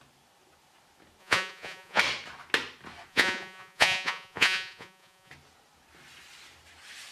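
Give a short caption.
Plastic clips of a laptop's screen bezel snapping into place one after another as the bezel is pressed back onto the lid.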